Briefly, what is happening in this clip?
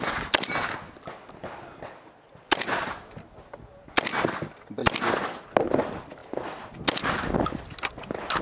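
Rapid string of shotgun blasts from an AK-style box-magazine shotgun, about a dozen shots fired in quick succession.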